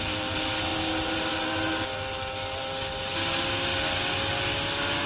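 Sport motorcycle engine running under way, its note climbing slowly, with a short easing about halfway through. A loud rush of riding wind sits over the engine.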